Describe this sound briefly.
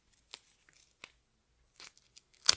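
Adhesive tape being pulled off the roll and torn, in a string of short sharp rips and clicks.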